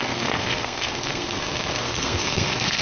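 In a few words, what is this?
frying food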